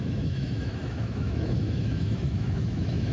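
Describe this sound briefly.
CN mixed freight train's cars (boxcars, tank cars, covered hoppers) rolling past: a steady low rumble of wheels on rail with clickety-clack, heard from inside a vehicle.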